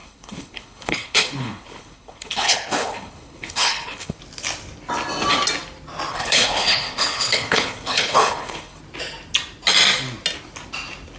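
Metal spoon and fork clinking and scraping against a plate and a stainless steel dish while eating, in a string of short, sharp clinks, the loudest a little over halfway through.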